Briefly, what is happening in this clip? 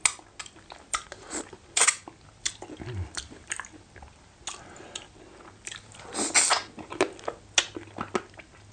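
Close-miked eating of catfish head in banga soup: a person chewing, biting and working the fish in the mouth, with irregular wet clicks and smacks.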